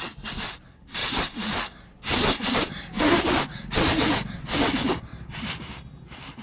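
A boy's mouth imitation of a train crossing a bridge: breathy hissing 'chh' bursts in a clattering rhythm, paired about once a second, loudest in the middle and fading toward the end.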